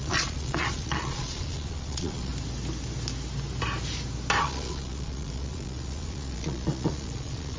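A metal spoon scraping and clinking in a frying pan several times as fried lemongrass is scooped out of the leftover oil, the loudest scrape a little before the middle, over a steady low hum.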